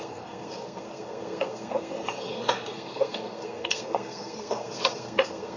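Wooden spatula knocking and scraping against a stainless steel frying pan while stirring ham and mushroom slices, giving irregular sharp clicks, with a steady hum underneath.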